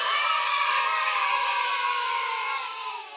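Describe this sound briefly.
A group of children cheering together.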